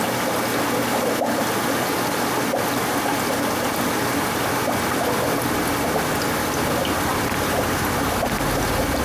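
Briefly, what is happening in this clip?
Aquarium aeration and filter water bubbling and trickling steadily, with small pops scattered throughout.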